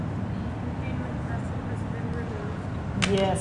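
Indistinct background voices over steady low room noise, then a closer voice speaking briefly near the end, starting with a short click.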